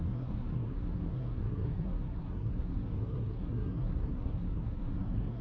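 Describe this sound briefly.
Steady in-cabin drive noise of a BMW X5 E70 3.0d straight-six diesel SUV cruising at about 200 km/h on a motorway: a low, even rumble of tyres, wind and engine that holds unchanged throughout.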